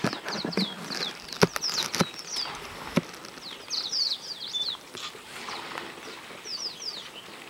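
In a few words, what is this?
bird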